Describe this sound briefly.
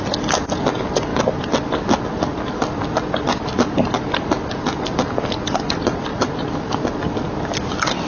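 Close-miked biting and chewing of chocolate-coated ice cream bars with a speckled chocolate shell: irregular sharp crackling clicks as the shell breaks, with softer wet chewing between them.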